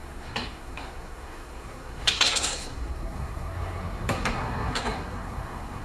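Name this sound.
hands working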